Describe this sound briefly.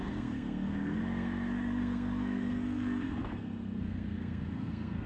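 ATV engine revving up and down under throttle, its pitch rising and falling repeatedly.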